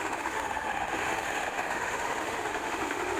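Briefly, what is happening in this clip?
Massey Ferguson tractor engine running steadily under load while it pulls a rotary tiller and steel cage wheels through a flooded rice paddy.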